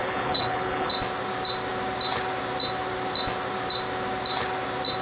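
MAXXAIR MSX 3030 A/C refrigerant recovery machine beeping steadily, short high beeps a little over half a second apart, over a faint steady hum. It is the machine's alert after the oil drain, prompting for the amount of recovered oil.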